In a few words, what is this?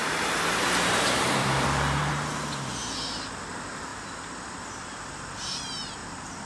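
car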